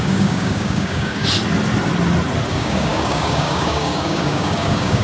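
Steady low vehicle rumble with no clear engine note, with a short hiss about a second in.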